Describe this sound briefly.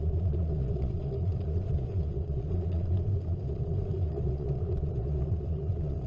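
Steady low rumble of a gravel bike rolling along, picked up by a bike-mounted GoPro: tyre and wind noise.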